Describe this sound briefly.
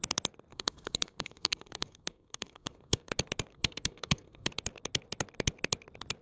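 Hammer driving a cold chisel into a rusted, half-rotted wheel nut to split it.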